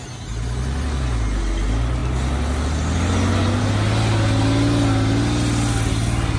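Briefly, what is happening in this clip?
Heavy diesel engine revving hard.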